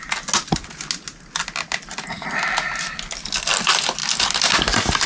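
Plastic packaging crinkling as a plumbing fitting is handled and unwrapped, with scattered small clicks and taps of parts, busiest about three and a half seconds in.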